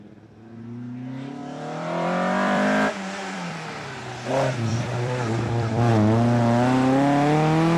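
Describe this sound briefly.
Rally saloon car driven hard on a tarmac stage: the engine revs up through the gears again and again, its pitch climbing and dropping with each shift. Several passes are cut together.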